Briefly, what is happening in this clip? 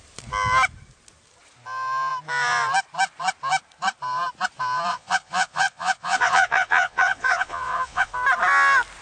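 A flock of geese honking.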